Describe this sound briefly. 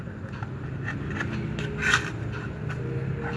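Plastic strap crackling and clicking in the hands as it is wound and tucked around a wooden fan handle: scattered small clicks.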